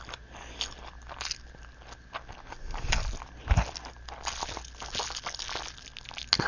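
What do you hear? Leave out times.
Close-miked eating of saucy chicken and fried rice: chewing and biting with many small crunches and wet mouth clicks, alongside fingers squishing through the food.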